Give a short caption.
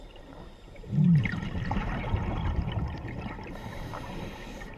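Scuba diver breathing underwater through a regulator: recurring hissing inhalations alternate with bubbling exhalations.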